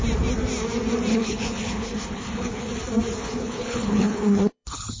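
Honeybee workers buzzing steadily in a cupped hand, clustered in a ball around a queen they are trying to kill. The buzz cuts off suddenly near the end.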